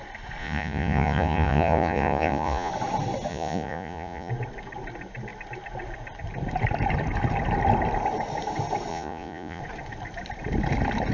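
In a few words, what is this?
scuba regulator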